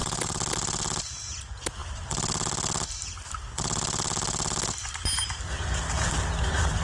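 HPA-powered airsoft Stoner 96 light machine gun (Classic Army replica with a Polarstar engine) firing three full-auto bursts, the first the longest, separated by short pauses.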